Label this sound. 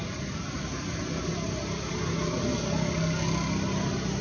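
mechanical hum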